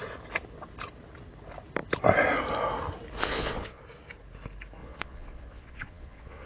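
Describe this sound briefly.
Close, wet chewing and slurping.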